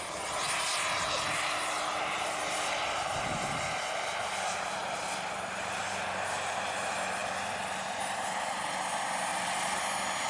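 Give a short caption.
Turbine-powered scale model Bell 206 JetRanger helicopter in flight: the small gas turbine's steady whine over the rushing of its 3.3 m main rotor.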